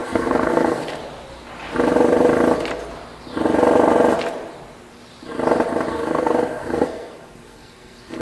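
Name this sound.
bassoon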